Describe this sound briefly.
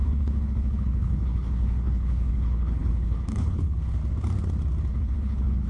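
Cold start of a 2022 Harley-Davidson Street Glide Special's Milwaukee-Eight 107 air- and oil-cooled V-twin: the starter cranks briefly.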